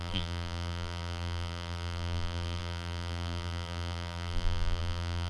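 Steady low electrical hum with an even background hiss, and a faint brief click about half a second in.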